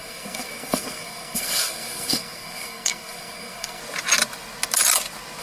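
Light handling noises: scattered small clicks and a rustle, then a quick cluster of sharp metallic clinks about four and a half seconds in.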